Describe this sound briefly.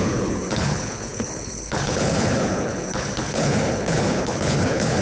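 Blackboxx "Drama Queen" 56-shot, 25 mm fireworks battery firing.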